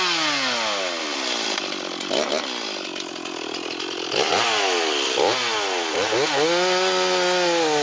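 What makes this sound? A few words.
chainsaw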